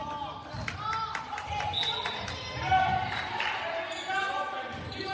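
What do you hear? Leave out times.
A basketball being dribbled on a wooden sports-hall floor during a game, with repeated bounces. Players' and spectators' voices call out throughout, echoing in the large hall.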